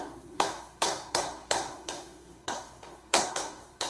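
Chalk tapping on a chalkboard while writing, a sharp tap at each stroke, about ten in four seconds, each fading away quickly.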